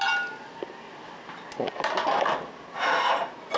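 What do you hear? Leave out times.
Metal tongs and a perforated metal colander clanking, the first knock ringing briefly.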